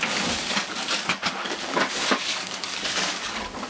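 Loose clear plastic packing bag crackling and rustling as a laser printer is shifted and turned on top of it, with many small crinkles throughout.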